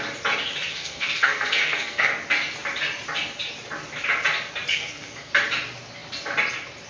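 Pastel frying in hot oil in an electric deep fryer: the oil sizzles and crackles unevenly, in quick irregular spurts.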